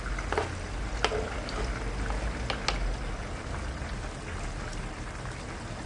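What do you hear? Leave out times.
Peppers bubbling and frying in oil in a pan as chopped tomatoes go in, with a few sharp knocks of a wooden spoon against the cutting board and pan.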